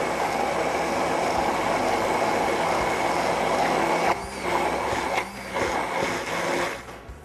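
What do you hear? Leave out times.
Hand-held immersion blender motor running steadily, its blade puréeing roasted eggplant with olive oil into a thick cream in a tall beaker.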